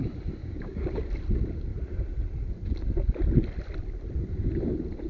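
Wind rumbling on the microphone over water sloshing against a small boat's hull, with a few irregular slaps of water near the middle.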